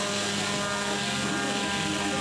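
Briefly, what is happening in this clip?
Electric palm orbital sander running with a steady hum as it sands a wooden strip.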